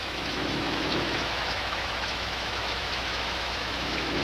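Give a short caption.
Steady, heavy tropical rain falling in a downpour, a dense even hiss of drops.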